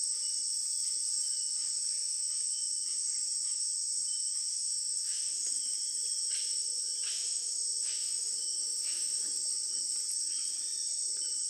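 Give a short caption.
Steady, high-pitched chorus of rainforest insects, a continuous shrill drone.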